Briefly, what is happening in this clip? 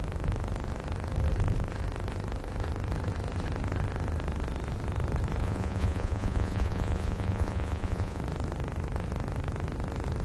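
Steady low rumble of a taxi's road and engine noise heard from inside the cab.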